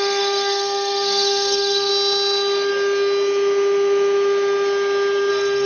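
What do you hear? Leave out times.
CNC router spindle whining at a steady high pitch while its bit cuts into a block of wood.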